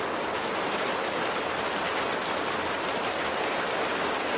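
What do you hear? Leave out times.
Steady rain falling, a dense patter with scattered sharper drop ticks, growing slightly louder over the stretch.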